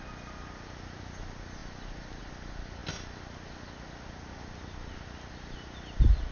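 Outdoor ambience: a steady low rumble, with a single sharp click about three seconds in. Near the end come a few faint high chirps and then a brief loud low thump.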